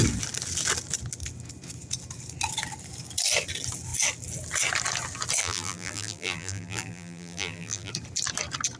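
Doritos tortilla chips crunching as they are bitten and chewed: a run of short, irregular crunches from about three seconds in.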